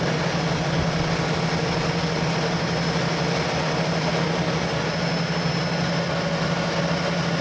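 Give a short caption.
Diesel engines of heavy farm machinery running steadily under load.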